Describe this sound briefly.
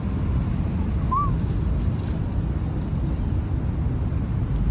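White-bellied caiques chirping and squawking in quick, high-pitched bursts, with a few knocks on a tabletop.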